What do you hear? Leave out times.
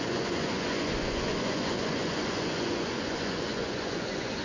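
Sea waves breaking on a beach.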